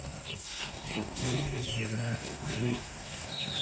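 A low, rough, pulsing animal call lasting about two seconds, with faint short high chirps of small birds or chicks scattered through it and a brief rustle about half a second in.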